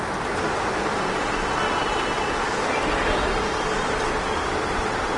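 A steady, even rush of background noise with no clear events in it.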